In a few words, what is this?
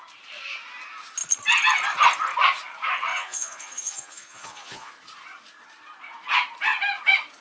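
puppy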